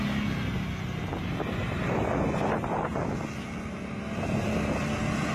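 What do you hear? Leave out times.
Off-road 4x4's engine revving hard under load as it ploughs through a deep mud and water hole.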